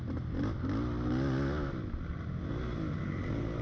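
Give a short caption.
Dirt bike engine running hard under a rider, its pitch rising and falling continually as the throttle is opened and shut over rough trail.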